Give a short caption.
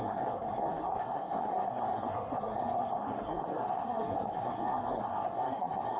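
Steady underwater ambience of a swimming pool picked up by a submerged camera: an even rushing noise with small crackles throughout.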